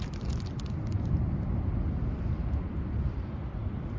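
Steady low outdoor rumble. In the first second there are a few faint crinkles from the plastic bag wrapped around a handheld GPS speed meter.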